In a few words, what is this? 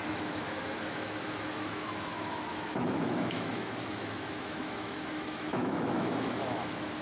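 paper cutter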